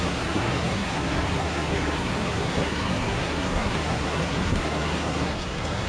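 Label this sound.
floodwater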